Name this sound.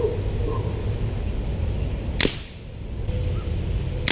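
air rifle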